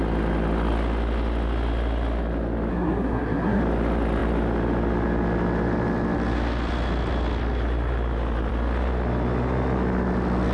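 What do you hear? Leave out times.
Paramotor engine and propeller running in flight over wind on the microphone, after an in-flight restart.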